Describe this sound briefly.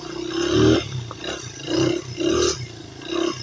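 Dirt bike engine, just started.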